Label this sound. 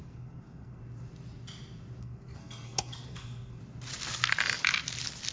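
plastic wrap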